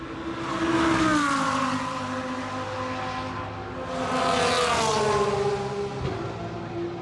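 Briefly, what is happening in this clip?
GT3 race cars passing one after another at speed, about four loud passes, each engine note falling in pitch as the car goes by.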